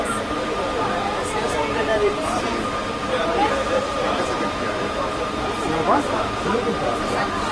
take the Cage train, partenza, il treno lascia la stazione, 31/maggio/2008 h14.30 ca